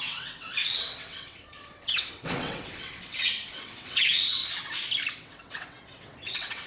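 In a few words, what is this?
budgerigar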